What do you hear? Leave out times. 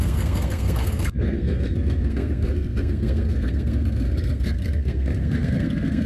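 Dirt late model race car's V8 engine revving up and down as the car laps a dirt oval, its pitch rising and falling again and again.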